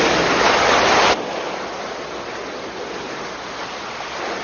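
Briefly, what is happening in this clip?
Open-sea ambience.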